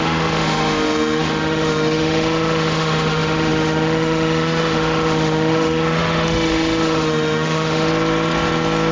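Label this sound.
brush trimmer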